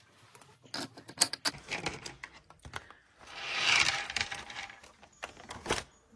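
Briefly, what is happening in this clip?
Desk handling of a ring binder and a paper card.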